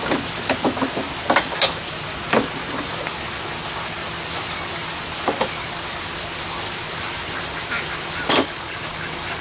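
Honeybees at a hive entrance, a steady low hum, broken by a string of short sharp sounds in the first three seconds, two more around the middle, and the loudest, a sharp knock, near the end.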